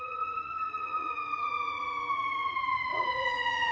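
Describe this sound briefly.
A siren winds up.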